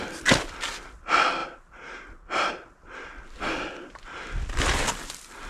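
A snowshoeing hiker breathing hard, quick breaths at about two a second through the middle, with snowshoe steps crunching in snow at the start and again near the end.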